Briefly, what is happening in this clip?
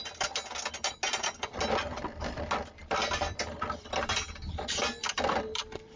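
Laser-cut sheet-steel tool board and steel tools being handled and fitted into place: a busy run of metallic clinks, clanks and knocks, some of them ringing briefly.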